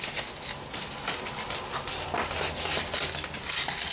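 Paper pieces being handled and shifted on a desk: faint rustling and light taps, with one sharper tap about two and a half seconds in.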